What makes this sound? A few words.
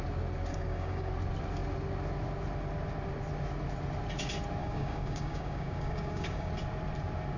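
bus engine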